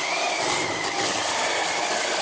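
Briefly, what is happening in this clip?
Reciprocating saw (Sawzall) cutting through a block of oak, a rasping saw noise over a wavering motor whine, on a blade dull enough that it ought to be changed.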